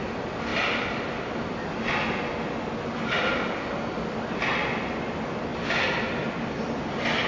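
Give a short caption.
Airbus A320neo jet engines at takeoff power, a loud steady roar with a constant low hum, as the airliner makes its takeoff roll and climbs out.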